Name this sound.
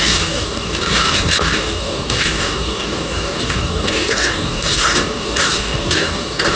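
trowel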